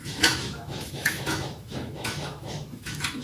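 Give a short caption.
Hand ratchet wrench clicking in short, uneven strokes as a bolt is loosened.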